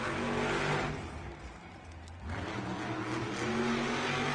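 Monster truck's supercharged V8 engine revving hard in two long surges: about a second at the start, then, after a brief drop, about three seconds more.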